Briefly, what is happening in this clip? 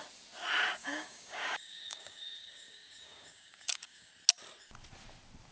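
A man's strained, pained breaths and groans through clenched teeth.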